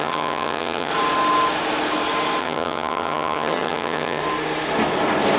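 Heavy rotator tow truck running while its hydraulic outrigger is extended, with a warning alarm beeping a little less than once a second. There is a single knock about three seconds in, and a louder rush of noise near the end.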